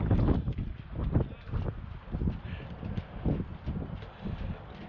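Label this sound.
wind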